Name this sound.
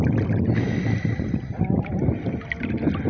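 wind and water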